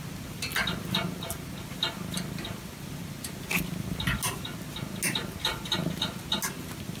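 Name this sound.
cat toy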